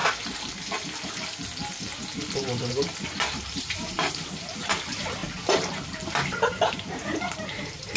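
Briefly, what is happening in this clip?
Chicken adobo sizzling as it fries in a pan. A utensil is stirred through it, giving frequent sharp knocks and scrapes against the pan.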